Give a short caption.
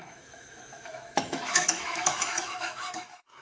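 Wire whisk rapidly beating egg yolks and sugar in a glass bowl, fast even clinking strokes in several separate bursts, with a few single clinks in between.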